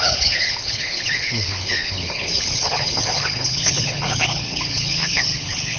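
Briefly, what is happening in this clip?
Chickens clucking over a steady outdoor background hiss.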